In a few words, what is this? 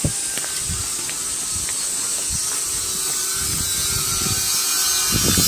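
outdoor ambience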